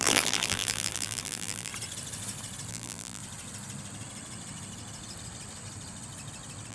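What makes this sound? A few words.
ornithopter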